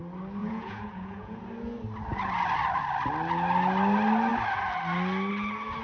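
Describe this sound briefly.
Mazda RX-8's rotary engine revving up and down again and again while its rear tyres squeal through drifts and donuts.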